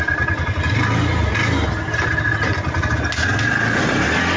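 Engine of a small motor vehicle running close by, with a rapid low firing rhythm that grows a little louder about a second in.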